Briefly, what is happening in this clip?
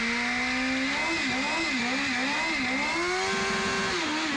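Yamaha YZF-R1's inline-four engine held at high revs in a stationary rear-wheel burnout, the rear tyre spinning and squealing on concrete.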